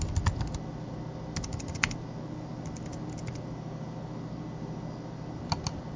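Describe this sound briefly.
Fingers typing on a laptop keyboard, a fast run of key clicks starting a moment in.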